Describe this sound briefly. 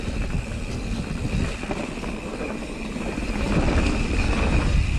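Mountain bike rolling fast down a dirt singletrack: knobby tyres on dirt, the bike rattling over the bumps, and wind buffeting the camera microphone.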